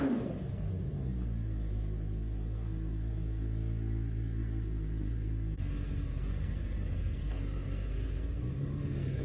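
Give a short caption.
Motorcycle engine running at idle, a steady low engine note throughout.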